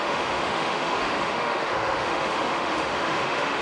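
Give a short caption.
Busy city-street traffic.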